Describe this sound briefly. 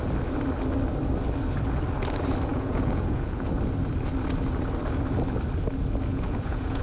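Riding noise of an e-mountain bike on a trail: a steady rush of wind and rolling noise with a constant low hum, unbroken throughout.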